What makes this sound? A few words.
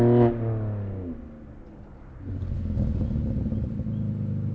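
car exhaust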